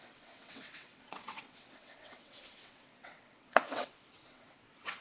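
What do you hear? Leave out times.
Kitchen items being taken from a cupboard and set down on a countertop: scattered knocks and clatter.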